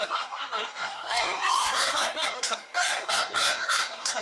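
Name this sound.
laughter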